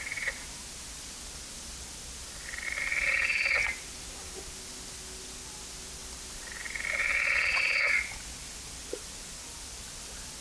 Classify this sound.
Soundscapes > Nature